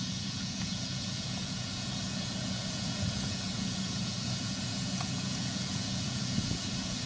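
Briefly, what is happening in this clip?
New Holland combine harvester running under load while cutting grain: a steady engine and threshing drone that slowly grows louder as the machine comes closer.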